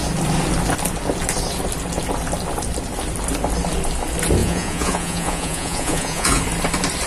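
Fish curry gravy simmering and bubbling gently in a clay pot, with a few faint clicks as pieces of ribbon fish are set into it.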